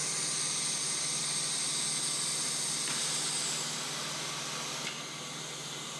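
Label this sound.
vacuum lifter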